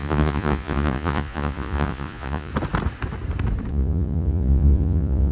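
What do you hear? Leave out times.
Car driving in heavy rain: a steady low rumble of tyres on the wet road.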